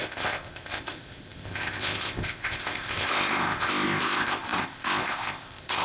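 Self-adhering elastic bandage being stretched off its roll and wrapped around a leg amputation stump, crackling and rustling as the stuck layers pull apart, loudest between about three and five seconds in.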